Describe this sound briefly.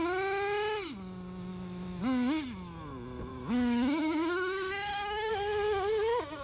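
Traxxas Revo 3.3's two-stroke nitro engine revving up and down over and over under hard throttle. The pitch climbs with each burst of throttle and drops back between them.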